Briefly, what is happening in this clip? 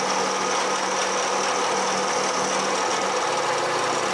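Vertical milling machine running.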